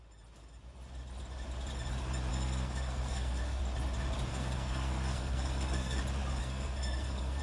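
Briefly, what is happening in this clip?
Cabin noise of an old 1990s Mitsubishi diesel engine in a medium bus running flat out at top speed: a loud steady low drone with engine tones that rise and fall.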